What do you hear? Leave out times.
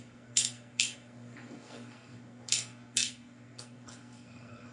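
Small tablets dropped one by one into the compartments of a plastic weekly pill organizer, each landing with a sharp click; about a dozen clicks at uneven intervals.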